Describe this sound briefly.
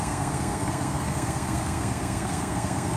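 Steady low rumble of truck engines running on the roadside, under an even hiss.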